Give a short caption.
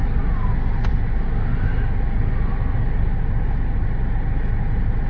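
Steady low rumbling hum inside a parked car's cabin.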